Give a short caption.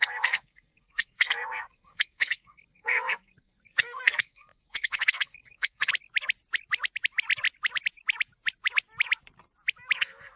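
Common quail calling: quick bursts of sharp, high chirping notes, repeated over and over with only short gaps between them.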